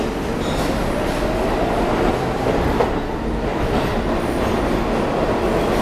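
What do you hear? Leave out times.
R46 subway train accelerating out of the station and passing close by: a rising motor whine as it pulls away.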